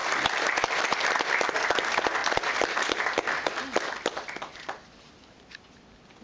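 Audience applauding, a dense patter of many hands clapping that thins out and stops about four and a half seconds in.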